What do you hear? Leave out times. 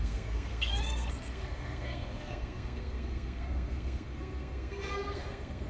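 Tabby cat meowing a few times, asking for food, over a steady low rumble of city traffic.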